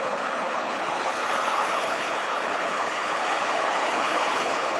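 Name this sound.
bus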